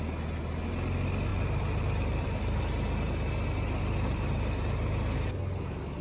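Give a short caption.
John Deere tractor engine running steadily while it pulls and runs a feed wagon that is unloading feed from its side chute. The engine and machinery sound changes abruptly a few times.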